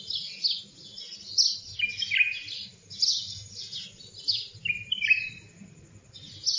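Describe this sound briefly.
Chicken breast pieces frying in melted butter in a nonstick pan: a faint, rapid, irregular high-pitched sizzling crackle.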